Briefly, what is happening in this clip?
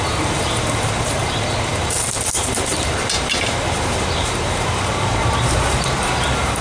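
A tinder bundle of dry cattail fluff and leaves crackling and rustling in the hands as its ember is brought to flame.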